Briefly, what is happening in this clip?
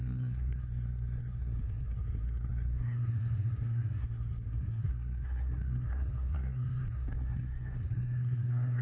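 Snowmobile engine running, heard from a camera mounted on the sled.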